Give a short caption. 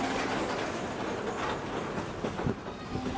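Steam train carriage rolling along, its wheels knocking over the rail joints in a dense run of irregular clicks.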